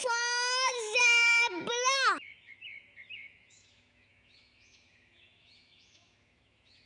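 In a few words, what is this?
voice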